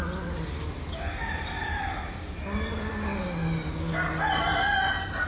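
Cat growling and yowling in several drawn-out, wavering calls while it holds a piece of chicken in its mouth, warning others off its food. A steady low hum runs underneath.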